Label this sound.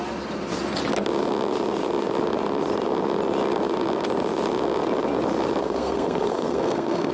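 car interior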